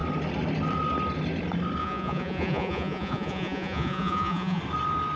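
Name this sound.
reversing alarm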